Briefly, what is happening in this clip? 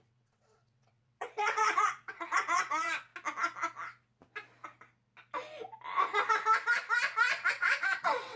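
Young boy laughing hard and high-pitched in two long bouts.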